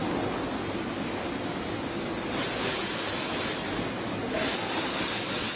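A steady rumbling hiss of background noise, with two hissing scrapes of about a second each, about two and a half and four and a half seconds in, as the stainless steel tee fitting is pressed and turned onto the filler's steel cylinder by hand.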